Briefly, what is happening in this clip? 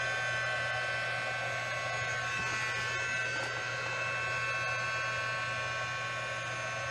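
Small handheld electric blower running steadily with a constant whine, blowing air over wet acrylic pour paint.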